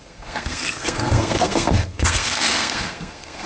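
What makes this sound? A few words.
cardboard box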